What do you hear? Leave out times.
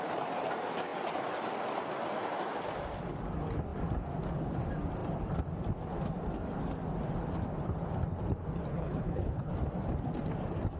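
G scale model trains running on the layout: a clicking rattle of wheels over the track as a model locomotive passes close.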